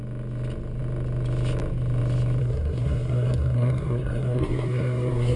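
Honda Civic VTi rally car's four-cylinder engine running steadily with the car standing still, heard inside the stripped cabin, with a few faint clicks.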